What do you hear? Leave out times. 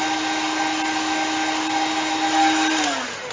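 Handheld electric heat gun blowing with a steady fan hum and hiss.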